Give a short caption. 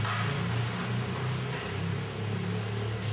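A low, steady rumble, like a motor vehicle engine running nearby.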